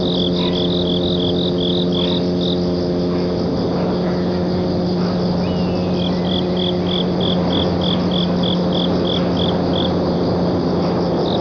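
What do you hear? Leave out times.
Insects chirping in repeated trains of rapid high pulses over a steady low hum.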